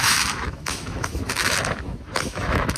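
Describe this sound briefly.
The Wicked Wonder firework going off.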